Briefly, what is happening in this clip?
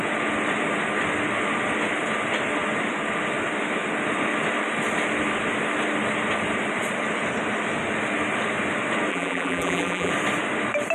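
The Andaman Express's passenger coaches rolling past a station platform: a loud, steady rumble and rattle of wheels on the rails.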